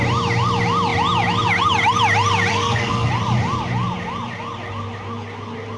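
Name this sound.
siren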